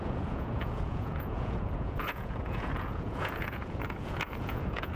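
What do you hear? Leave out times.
Wind buffeting the microphone on the deck of a sailboat under way, over the wash of water along the hull, with a few brief clicks.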